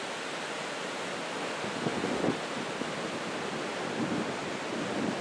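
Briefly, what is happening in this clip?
Floodwater of a stream in spate rushing in steady whitewater over its banks and around trees.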